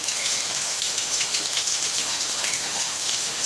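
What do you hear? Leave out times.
Heavy rain falling steadily onto wet paving and puddles, a dense even hiss of countless drops with fine individual splats.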